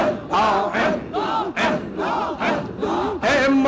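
Men chanting zikir together, a short forceful syllable repeated about twice a second in a driving rhythm, amplified through microphones with the crowd joining in. Near the end a lead voice starts a held sung line.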